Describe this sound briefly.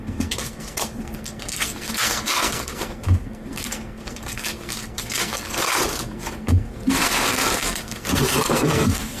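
Plastic trading-card pack wrappers being torn open and crinkled by hand, in a series of short rustling bursts.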